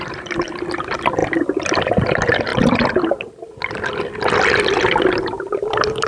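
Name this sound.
underwater water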